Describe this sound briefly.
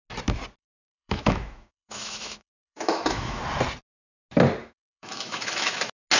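Plastic packaging crinkling and rustling as parts are unwrapped, with knocks of plastic pieces set down on a table, in a string of short separate bursts with dead silence between them.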